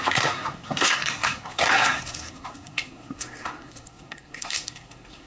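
A small padlock being handled: scattered clicks and light rattles of metal and plastic, with one louder scraping rustle about one and a half seconds in, then a few faint clicks.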